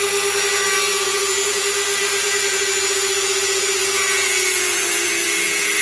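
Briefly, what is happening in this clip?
A Dremel rotary tool whines at high speed while its stone grinds into the spinning end of a hardened-steel air chisel bit.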